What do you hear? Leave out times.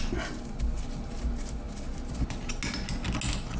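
Small metal clicks and clinks as a screwdriver works the advance cover plate off a salvaged Farmall MD distributor.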